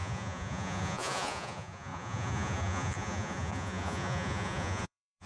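A 1-inch mini artillery shell firing: a sharp launch crack from the mortar tube, then about a second and a half later a louder bang as the shell bursts in the air, fading briefly. A steady low hum runs underneath, and the sound cuts out for a moment about four and a half seconds in.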